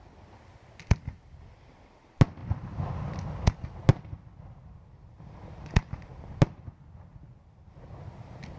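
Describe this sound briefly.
Aerial firework shells bursting in a long, irregular string of sharp bangs over a low rumble.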